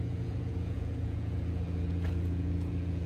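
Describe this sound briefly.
Steady low engine rumble, an even drone that holds constant throughout, with a few faint clicks.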